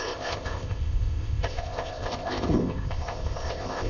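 Toy washing machine running: its small electric motor and plastic gears whirring steadily as the drum turns, with a sharp click about one and a half seconds in.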